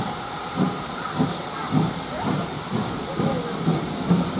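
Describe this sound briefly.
Steam locomotive pulling a passenger train away.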